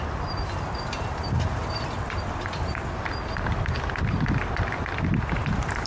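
A pair of horses trotting on sand, drawing a four-wheeled driving carriage: soft hoofbeats with quick light clicks and rattles from the harness and carriage, getting busier from about one and a half seconds in.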